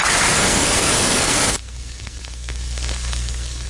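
Steady television static hiss that cuts off abruptly a little under two seconds in. It leaves a quiet low electrical hum with faint crackles.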